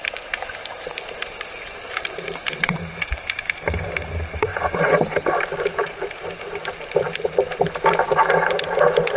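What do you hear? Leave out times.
Underwater sound picked up by a camera housing.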